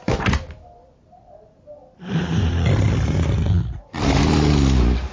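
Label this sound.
growl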